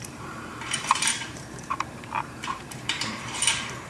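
Small plastic curtain-track parts (eyelets) clicking and clattering as they are picked up and fitted into the curtain track, in a few short bursts of sharp clicks.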